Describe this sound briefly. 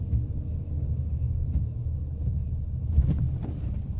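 Steady low rumble of a vehicle's engine and road noise, heard from inside the cabin while driving.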